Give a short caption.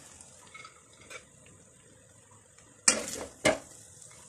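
A metal spoon clinking and scraping against a steel pot and a ceramic plate as rice is served out.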